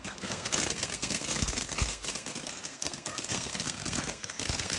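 Fireworks crackling and popping in a rapid, dense string of small bangs, with a couple of heavier thumps about two seconds in.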